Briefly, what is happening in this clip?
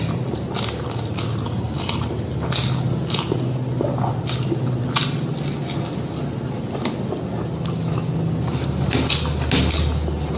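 Close-up eating sounds: a person biting and chewing food.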